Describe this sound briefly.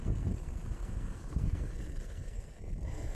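Wind buffeting the microphone in uneven gusts, a deep rumble with little above it.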